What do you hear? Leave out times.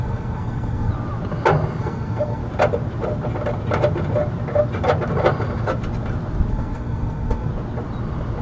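Scattered clicks and taps of hands working wires and terminals inside an air-conditioner condenser's electrical panel, over a steady low background rumble.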